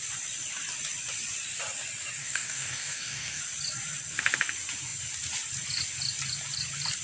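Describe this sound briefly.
Insects droning steadily with a high, even hum, over faint clicks and rustles of split-bamboo slats and plastic tying strap being handled.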